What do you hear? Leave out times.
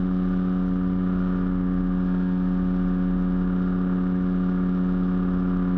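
Powered parachute's engine and propeller running steadily in flight, heard from the open cart.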